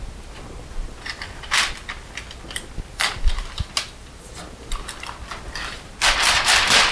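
Paper being pulled off and torn away: a few scattered crinkles, then from about six seconds in a dense run of loud crackling and ripping.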